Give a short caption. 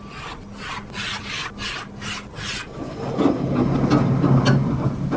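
Wood and paper being handled on a workbench: a paper template and plywood sheet sliding and rubbing, with a few sharp wooden knocks.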